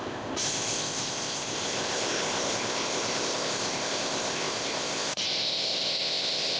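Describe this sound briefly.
Curug Cikaso waterfall's falling water rushing, a steady dense hiss of water and spray.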